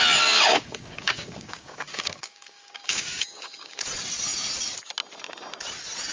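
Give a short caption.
Cordless Porter-Cable circular saw running in several short bursts as it cuts a plywood sheet.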